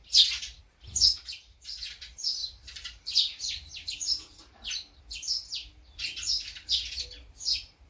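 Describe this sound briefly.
Small songbirds chirping busily: a quick string of short, high chirps and calls, some overlapping, with a few louder ones.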